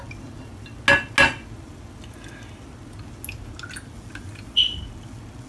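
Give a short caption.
A metal ladle clinking and scraping against a metal saucepan as liquid is scooped and poured into a plastic ice-lolly mould.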